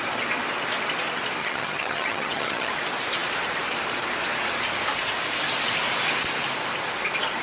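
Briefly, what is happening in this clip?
Heavy rain falling steadily: an even hiss with a few sharper drop ticks scattered through it.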